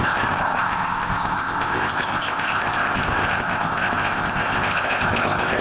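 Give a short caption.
Electric skateboard rolling along a concrete path.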